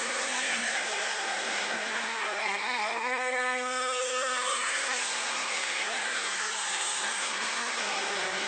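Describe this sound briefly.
Several pocket bike engines racing at once, their high-pitched whines overlapping and rising and falling in pitch as the riders accelerate and back off through the corners.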